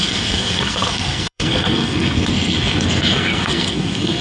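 Sago pearls frying in hot oil in an aluminium kadai: a steady sizzle with scattered small crackles, as a perforated metal ladle moves them about. The sound drops out for a moment about one and a half seconds in.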